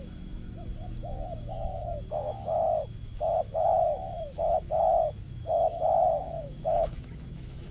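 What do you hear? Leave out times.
Spotted doves cooing in a dense, rapid run of short, closely spaced notes, two rival birds calling as they face off.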